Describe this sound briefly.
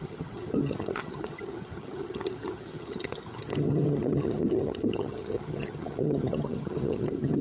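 Muffled underwater sound heard through a submerged camera: a steady low hum with bubbling and gurgling water, broken by scattered sharp knocks.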